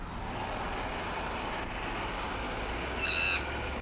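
Steady road and wind noise of traffic, heard from inside a moving car, with a low engine hum under it. About three seconds in, a brief high pitched tone cuts through.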